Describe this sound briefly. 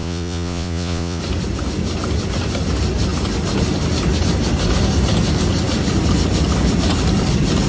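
Single-disc rotary floor scrubber running, a steady low hum from its motor and brush.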